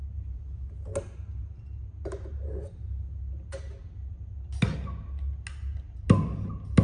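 Sharp clicks as copper pipe and a gas blowtorch are handled, the loudest three in the second half from the blowtorch's push-button igniter being worked to light it for annealing the pipe.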